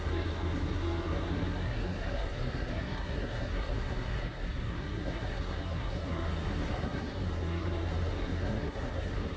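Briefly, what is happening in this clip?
Motorbike engine running at road speed, its pitch shifting up and down as the throttle changes on the bends, under a steady rush of wind and road noise.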